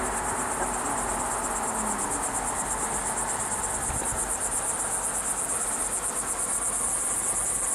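Crickets singing continuously in a high, fast-pulsing trill that holds steady throughout.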